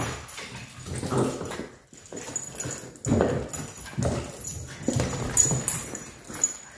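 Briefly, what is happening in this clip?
Cairn Terrier puppy playing with a plastic ball on a hardwood floor: irregular knocks and clatter of the ball and the dog's paws and claws on the boards, with short dog vocal sounds now and then.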